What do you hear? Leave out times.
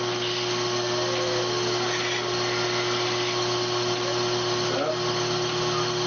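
Bucket milking machine running on a cow: the vacuum pump gives a steady motor hum with a few held tones while the teat cups are fitted and draw milk.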